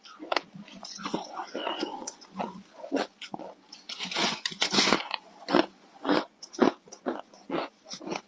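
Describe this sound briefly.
Dense, irregular crunching and crackling of frozen shaved ice coated in matcha powder as it is squeezed into a ball in a gloved hand and bitten.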